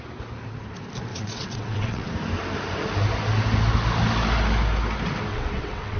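A truck drives past on the street: its engine hum and tyre noise swell to a peak about four seconds in, then fade. A few light clicks come about a second in.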